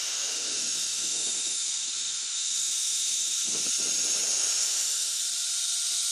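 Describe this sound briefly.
Zip line trolley pulleys running along a steel cable at speed: a steady high hiss with a faint whine that slowly falls in pitch.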